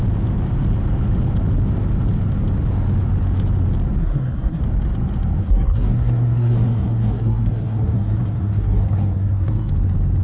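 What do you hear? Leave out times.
Ford Escort Mk3's 1.6-litre four-cylinder engine on twin Weber 40 DCNF carburettors, heard from inside the cabin, running under load while the car is driven.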